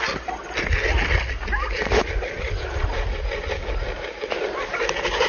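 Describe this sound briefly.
White domestic turkeys following a walker, giving short soft calls.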